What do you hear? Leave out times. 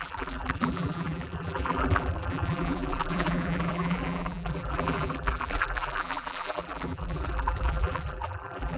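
Enduro mountain bike riding down a rough trail: tyres running over dirt and stones with a steady crunching hiss.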